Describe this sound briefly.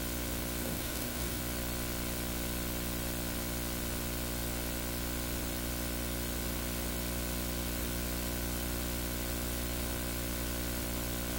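Steady electrical hum made of many evenly spaced tones, under a constant hiss.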